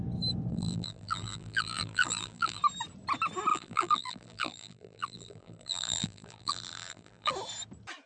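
A cockapoo whining and yipping in a car, a string of short high-pitched cries that rise and fall, over the car's low rumble, which cuts off near the end.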